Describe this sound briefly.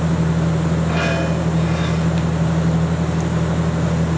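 Steady mechanical drone.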